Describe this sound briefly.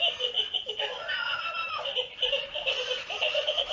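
Plush laughing-dog toy playing its recorded belly laugh.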